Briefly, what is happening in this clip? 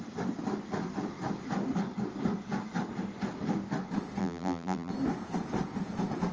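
Southern Railway U class steam locomotive No. 1638 pulling away tender-first.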